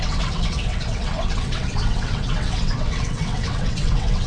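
Aquarium water trickling and dripping, small scattered drips over a low steady hum.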